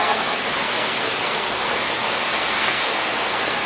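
Steady rushing and splashing of water into a plastic tub as a chicken is bathed.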